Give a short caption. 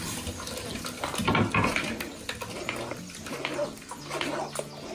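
Metal spoon stirring and scraping acerola pulp in a plastic mesh sieve as the juice strains into a metal pot, giving scattered light clicks and scrapes.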